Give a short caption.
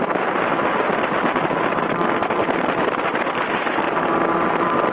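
Mekong speedboat's engine running steadily at speed, loud and even, mixed with a rush of wind and water.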